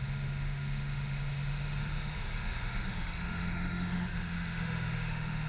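Honda CBR600 F4i's inline-four engine running under way, a steady drone with wind noise rushing over the bike-mounted camera. The engine note rises a little about three seconds in and settles again about a second later.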